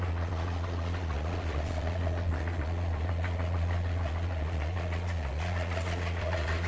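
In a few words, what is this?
engine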